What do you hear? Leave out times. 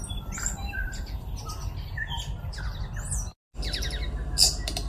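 Birds chirping and calling, with many short chirps and whistles overlapping.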